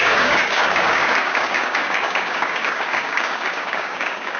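Audience applauding: many people clapping, starting loud all at once and slowly tapering off.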